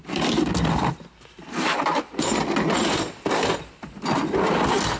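Hard plastic molded tool cases being handled and slid against each other and the metal drawer of a tool box, in a few bursts of scraping and rattling with sharp knocks.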